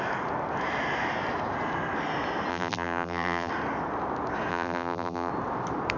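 Crows cawing in a series of about five drawn-out caws, over a steady background hiss, with a few sharp clicks in the second half.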